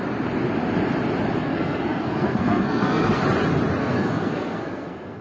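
Ocean surf: a wave builds, is loudest about two and a half seconds in, and dies away near the end.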